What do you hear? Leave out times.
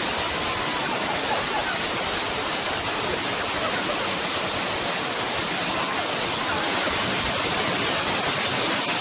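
Waterfall pouring into a pool.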